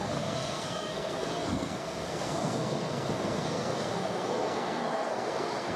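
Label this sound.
freight train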